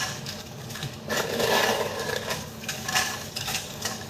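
Crispy fried onions (birista) crumbled by hand and scattered over the mutton marinade in a steel pot: dry crackling and rustling in uneven bursts, the longest from about a second in.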